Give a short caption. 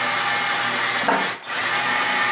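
Cordless drill-driver driving a screw into a wooden board.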